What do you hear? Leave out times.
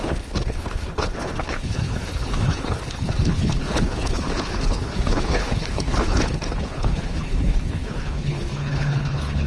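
Downhill mountain bike rattling and clattering at speed over roots and rocks, with tyres on loose dirt. There is a dense, continuous run of knocks and frame and drivetrain rattle.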